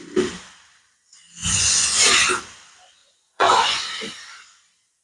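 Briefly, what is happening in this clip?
Steel ladle scraping and knocking against a metal kadai as chicken pieces frying in masala are stirred, in about five separate strokes.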